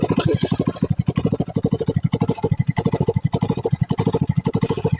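Small boat engine running steadily, with an even pulse of about eleven beats a second.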